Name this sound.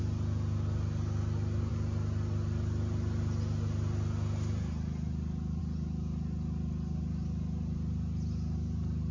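engine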